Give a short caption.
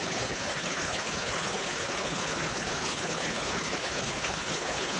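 Small cascade on a rocky woodland stream, water rushing steadily.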